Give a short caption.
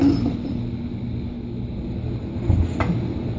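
Cat toys clinking and clattering inside a cardboard box as a kitten plays with them.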